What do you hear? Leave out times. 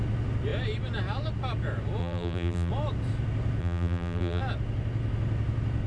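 Semi-truck's diesel engine droning steadily in the cab while cruising on the highway.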